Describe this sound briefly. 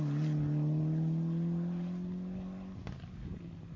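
Rally car engine run hard, its pitch climbing and dropping again and again as it shifts gear and brakes for bends.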